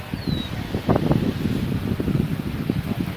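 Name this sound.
wind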